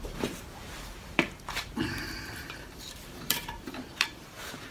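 Light metallic clinks and taps as a slim steel tool is worked in a bolt hole of a lorry front hub to lever out broken bolt pieces: about seven sharp, irregular clicks, one about two seconds in ringing briefly.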